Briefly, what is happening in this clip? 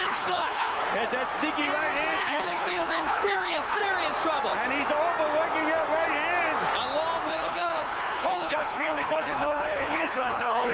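Arena crowd shouting and roaring steadily during a close-range boxing exchange, with scattered dull thuds of punches landing.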